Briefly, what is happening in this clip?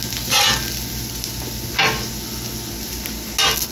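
Kielbasa sausage sizzling on a steel flat-top griddle.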